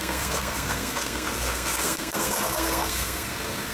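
A stylus writing by hand on a pen tablet, a string of short scratches and taps as the strokes of a few words and a squiggle are drawn, over a low steady hum.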